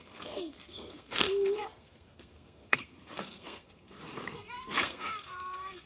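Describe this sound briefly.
Young children's voices chattering and calling out, high-pitched, with scattered sharp knocks of a hockey stick striking the ice.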